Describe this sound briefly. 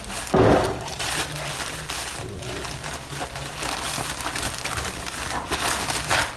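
Plastic packaging crinkling and rustling as individually wrapped parts are unpacked and handled.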